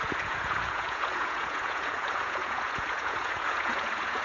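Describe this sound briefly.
Water rushing steadily through a breach broken open in a beaver dam, the backed-up pond draining down the creek channel.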